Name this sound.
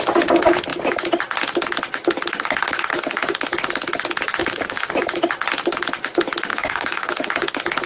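clicking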